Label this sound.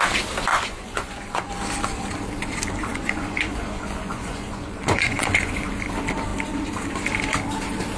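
clicks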